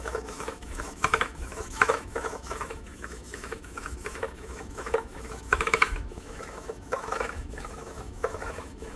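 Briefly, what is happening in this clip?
Fine-grit sandpaper with aluminium powder rubbed back and forth by hand across the aluminium deck face of a BMW M54 cylinder head.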